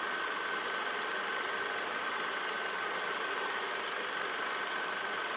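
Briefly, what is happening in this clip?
8mm film projector running: a steady mechanical clatter from the film transport, with a constant high whine running through it.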